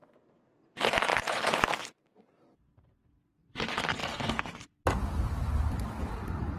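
A car tyre rolling over a pile of snap pea pods and crushing them with crackling crunches, in two loud bursts: one about half a second in and one about three and a half seconds in. Then a tyre rolling over gritty asphalt starts suddenly, a low rumble with crackling that stops just before the end.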